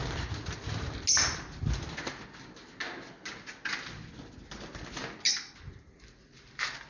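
Small parrots in an aviary, lovebirds among them, giving short shrill chirps: a loud one about a second in, then more every second or so.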